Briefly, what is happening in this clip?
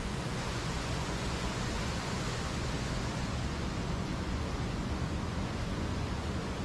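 Rushing creek water: a loud, steady, unbroken hiss with no separate splashes or other events.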